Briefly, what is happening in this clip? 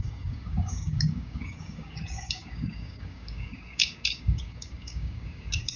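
Sharp metal clicks of a flathead screwdriver working the screw of a brass hose coupling, a few at a time.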